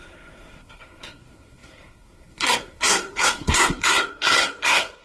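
Cordless impact driver hammering at a seized, thread-locked stainless fastener in short trigger bursts. About a dozen quick bursts, a bit under three a second, start about two and a half seconds in, with one heavier knock among them.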